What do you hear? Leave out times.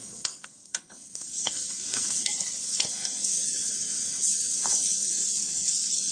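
Curry-seasoned prawns frying in hot oil in a pot.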